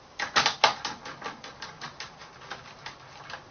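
Small screwdriver turning screws in a Samsung R710 laptop's plastic bottom case. It makes a run of light, sharp clicks, about five a second, starting about half a second in and loudest at first.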